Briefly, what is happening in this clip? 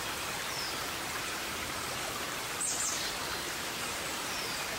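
Forest ambience.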